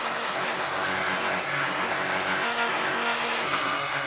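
Road traffic noise: a steady hiss of tyres and wind, with a low, even engine hum from about a second in until shortly before the end.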